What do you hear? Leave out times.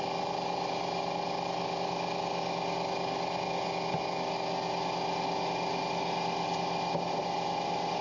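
A motor running steadily, an even mechanical whine that holds the same pitch throughout.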